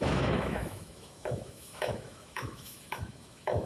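Concrete hollow blocks knocking and clinking against each other as workers lift them out one by one. A heavy thud comes about a quarter second in, then sharp knocks roughly every half second.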